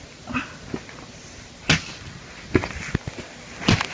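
Handling noise: soft rustles and a few sharp clicks as plush toys are picked up and moved by hand. The two loudest clicks come about two seconds apart.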